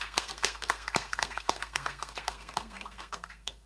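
A small group of people applauding, quick irregular hand claps that thin out and stop near the end.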